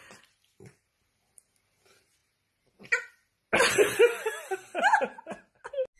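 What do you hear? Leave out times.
Puppy imitating an "oww" with short howling yowls.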